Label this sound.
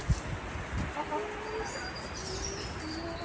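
chicken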